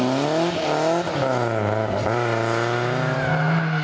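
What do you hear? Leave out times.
Rally cars driven hard through corners one after another: engines revving high, their pitch dropping and climbing again over and over with lifts and gear changes, with tyre squeal at times.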